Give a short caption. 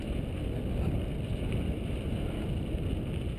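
Wind rushing over a helmet-mounted GoPro on a moving mountain bike, mixed with the steady noise of tyres rolling on a dirt trail. A few sharp knocks come as the bike goes over bumps.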